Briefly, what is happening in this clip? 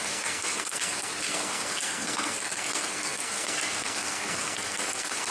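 Heavy rain falling.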